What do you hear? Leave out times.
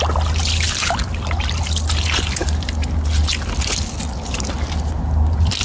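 Aigle rubber boots squelching and sloshing in wet mud and puddle water: many irregular sucking squishes and splashes as the feet shift and step, over a steady low hum.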